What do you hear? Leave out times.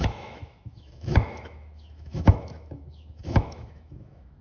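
Knife chopping fruit on a wooden cutting board.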